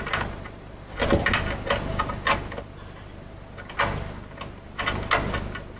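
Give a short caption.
Small metal spanner clicking and scraping against the bolts on a metal model locomotive's underside as they are loosened: short clusters of light metallic ticks with gaps between.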